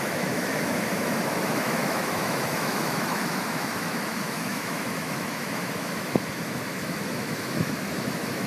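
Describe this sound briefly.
Pacific Ocean surf breaking and washing up over a sandy beach, a steady, unbroken wash of water noise.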